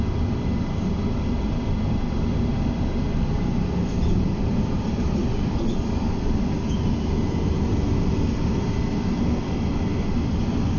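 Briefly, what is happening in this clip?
Cabin of a BKM 321 trolleybus under way: steady rumble of road and running gear.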